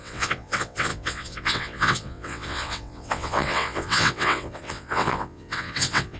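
Paper and card being handled during paper-craft box making: an irregular run of light taps, clicks and rustles, busiest in the middle and thinning out near the end.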